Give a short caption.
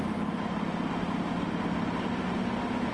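Fire engine's diesel engine running steadily in the firehouse bay.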